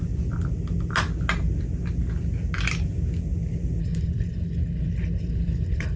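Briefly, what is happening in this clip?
Scattered light clicks and taps from handling a makeup highlighter compact.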